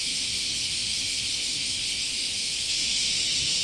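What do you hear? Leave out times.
Steady, dense, high-pitched drone of an insect chorus running unbroken.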